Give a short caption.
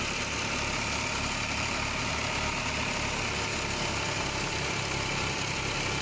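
New Holland 480 tractor's diesel engine running steadily with an even low throb while driving a thresher.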